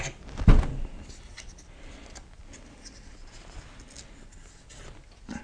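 Hands wrapping sandpaper around a crankshaft journal clamped to a workbench: soft rustling and small clicks, with one louder knock about half a second in.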